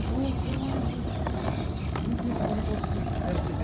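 A child's kick scooter rolling along a concrete sidewalk, its small wheels giving a low rumble with scattered irregular clicks, mixed with walking footsteps.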